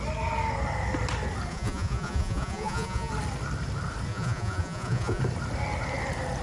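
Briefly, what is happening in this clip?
Night-time animal calls.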